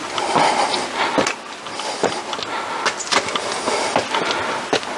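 Footsteps of a hiker on a walking track, sharp steps about one a second with a few quicker ones between.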